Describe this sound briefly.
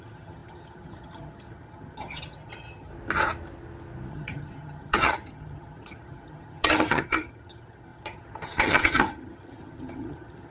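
Close-up eating sounds: a spoonful of sour-cooked taro stems being chewed.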